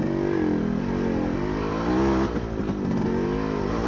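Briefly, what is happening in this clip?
Motorcycle engine revved up and down over and over as it works over rough ground.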